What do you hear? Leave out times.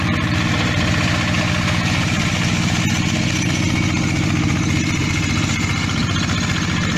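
Yanmar hand tractor's single-cylinder diesel engine running steadily with an even, rapid chug as the tractor plows through wet paddy mud.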